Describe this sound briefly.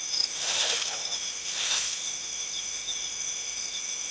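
Night insect chorus: insects chirring steadily in fast, high-pitched pulsing trills.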